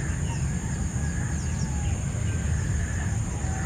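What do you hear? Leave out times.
Outdoor morning ambience: many birds chirping and calling in short scattered notes.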